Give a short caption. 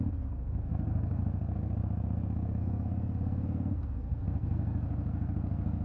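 Harley-Davidson V-twin motorcycle engine running under way.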